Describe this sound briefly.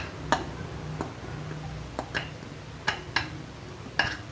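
A fork clicking against the mixing bowl and the aluminium cake pan as the last cake batter is scraped out: about ten faint, irregularly spaced ticks.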